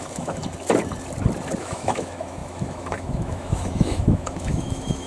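Irregular light knocks and rattles of a landing net and its frame being handled on a fishing-boat seat while a walleye is taken out of the mesh. Underneath is a steady low rumble of wind on the microphone.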